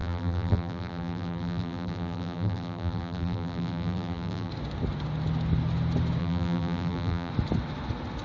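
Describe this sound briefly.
A vehicle's engine running at steady road speed, about 35 mph, with tyre and wind noise. Its low hum wavers slightly with the throttle, and there are a couple of faint knocks from bumps in the road.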